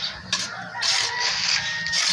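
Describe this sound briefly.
Steel trowel scraping wet sand-and-cement mix across the top of a steel hollow-block mould to level it, in short repeated strokes.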